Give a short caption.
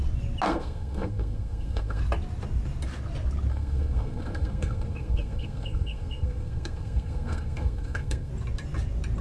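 Metal spoon clinking against a small glass as coffee is stirred, in many light ticks.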